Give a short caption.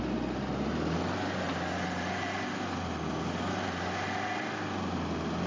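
Land Rover Defender 110 engine revved hard and repeatedly.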